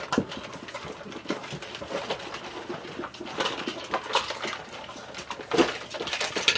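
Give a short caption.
A litter of seven-week-old puppies eating from plastic slow-feeder puzzle bowls: a busy, irregular clatter of many small sharp clicks as mouths and paws work the bowls and the bowls knock and slide on a tile floor.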